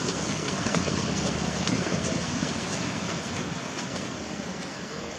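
Sea surf washing against the shore and a concrete breakwater: a steady, low-level rush of water that slowly fades.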